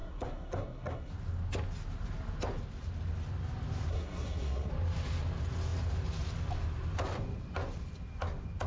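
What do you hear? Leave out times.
Heavy cleaver chopping roast duck on a thick round chopping block.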